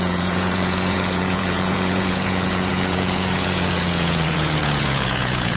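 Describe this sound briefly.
Diesel tractor engine running hard at steady high revs in a tractor tug-of-war.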